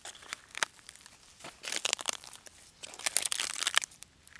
Mettray, France - Sycamores
The Mettray prison has a lot of sycamores. How to explain that with sound ? It's a special place and I was wishing to show that. On the ground, there's a lot of platelets, it's dead barks. I'm walking on it in aim to produce the cracks.
12 August 2017, 15:10